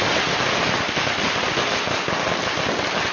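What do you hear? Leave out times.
A Standard Fireworks 3000-cracker string (wala) bursting along the road.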